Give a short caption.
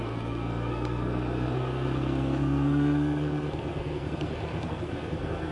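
Yamaha YZF 1000cc inline-four motorcycle engine running on the road under the rider.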